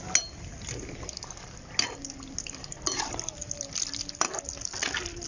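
Samosas deep-frying in hot oil in a steel pot: a steady faint sizzle with scattered small pops and clicks. They are browning and nearly done.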